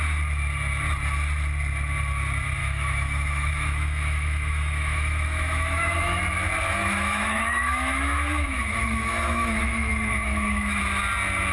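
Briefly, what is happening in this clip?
Motorcycle engine running at speed on a track, heard from a camera mounted on the bike, mixed with steady wind rush.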